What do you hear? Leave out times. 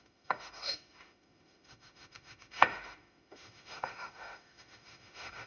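Chef's knife slicing through a tomato and knocking on a bamboo cutting board: a handful of separate cuts.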